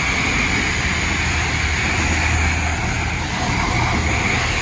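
High-pressure car wash wand spraying water against the side of a pickup truck: a steady hiss with a low hum underneath.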